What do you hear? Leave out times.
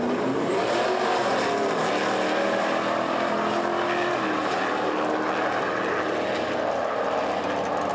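Two drag-race vehicles launching from the starting line at full throttle.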